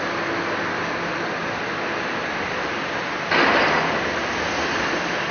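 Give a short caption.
Old FMC Link-Belt crawler crane's Cummins diesel engine running steadily.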